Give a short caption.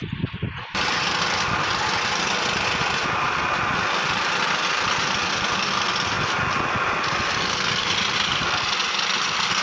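Scroll saw running, its fine reciprocating blade cutting fretwork through a carved wooden plaque.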